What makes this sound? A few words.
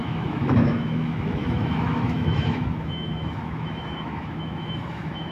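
reversing alarm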